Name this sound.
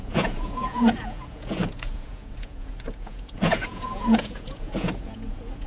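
windshield wiper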